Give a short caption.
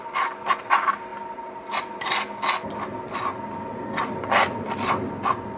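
A small spreader scraping across toasted bread, spreading mayonnaise in many quick, uneven strokes.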